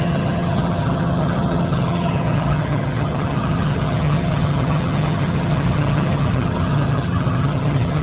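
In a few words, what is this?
combine harvester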